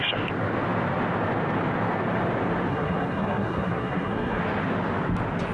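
FedEx MD-11 three-engine jet freighter on its landing roll after touchdown: a steady, fairly loud jet rush that slowly eases off.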